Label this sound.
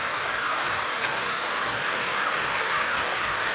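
running water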